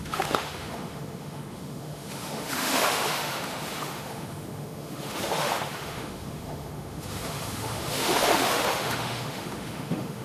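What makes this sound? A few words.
sea waves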